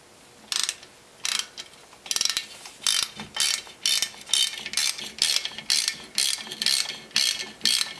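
Ratchet wrench with an Allen-bit driver clicking in quick back-and-forth strokes, starting about half a second in, in short bursts about twice a second, as it backs out the brake rotor's retaining screw from the wheel hub.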